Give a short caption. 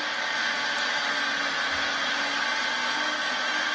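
Hydraulic pump and motor of a radio-controlled scale Liebherr R 960 excavator running continuously with a steady whine while the excavator digs.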